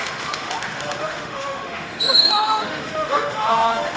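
Voices of coaches and spectators shouting in a gym during a wrestling match, louder in the second half, with a short, high, steady whistle blast a little past halfway.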